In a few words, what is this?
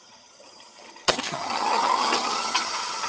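moving target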